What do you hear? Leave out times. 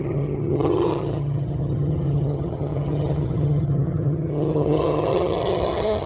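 Ford Mustang's Coyote V8 on a loud Corsa Extreme exhaust, droning low while cruising.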